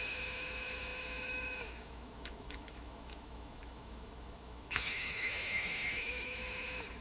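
Pen-style electric precision screwdriver running in two short spells, a high whine that rises as the bit spins up and falls as it stops, backing small Phillips screws out of a drone's main module. A few small clicks in the pause between.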